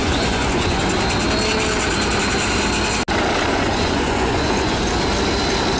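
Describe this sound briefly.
Old-time sawmill running loud and steady, its circular saw cutting a log while sawdust is blown out through the chute.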